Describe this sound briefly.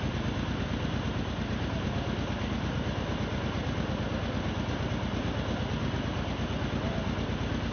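Engine-driven mobile rice mill running steadily while milling paddy, a constant even engine-and-machinery hum with a fine regular pulse.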